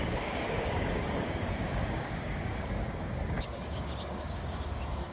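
Outdoor wind buffeting the microphone as a low rumble over a steady rush of noise that slowly eases, with faint short high chirps in the last couple of seconds.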